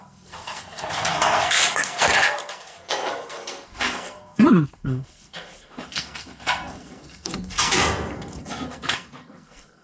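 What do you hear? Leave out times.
Galvanized sheet-metal duct panels being handled: irregular scraping, sliding and rattling of the metal sheets on a concrete floor.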